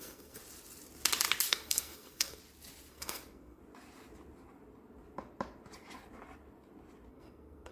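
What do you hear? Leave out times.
Plastic packaging, a bag and bubble wrap, crinkling as it is handled and pulled off the toys.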